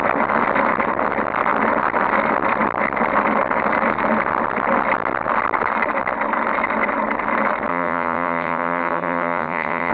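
Steady wind and road noise from a moving bicycle, heard through a camera mounted on its handlebars: tyre noise on the asphalt, wind over the microphone, and faint rattles from the rough pavement.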